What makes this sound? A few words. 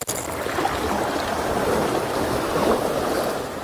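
sea waves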